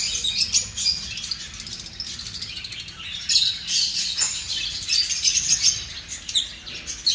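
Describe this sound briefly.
Lovebirds chirping in quick, high-pitched bursts, with short lulls.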